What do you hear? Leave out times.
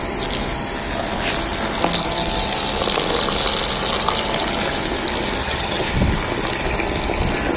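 A pressurized jet of anti-termite chemical solution from a hose sprayer gushing steadily into holes in the soil.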